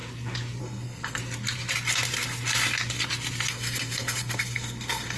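Crinkling and crackling of a homemade paper squishy being handled and squeezed, with a busy run of short, sharp crackles through the middle.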